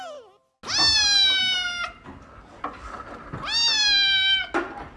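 Grey-and-white kitten meowing: two long, loud meows, each over a second, rising sharply at the start and sagging a little at the end. Just before them, right at the start, comes a short falling glide.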